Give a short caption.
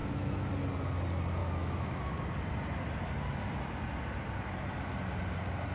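Heavy truck engines running steadily.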